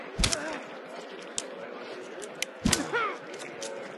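Two faint lashes of a whip, about half a second in and near three seconds, the second followed by a short falling groan.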